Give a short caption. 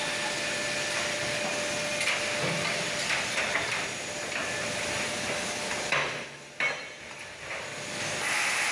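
Cold chamber die casting machine running: a steady hiss and hum with scattered knocks.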